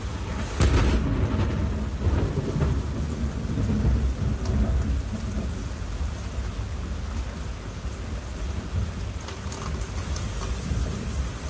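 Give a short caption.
Thunderstorm: steady noise of rain and wind.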